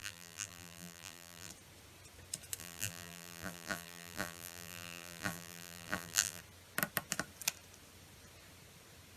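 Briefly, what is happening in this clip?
Small square of origami paper being folded and creased by hand.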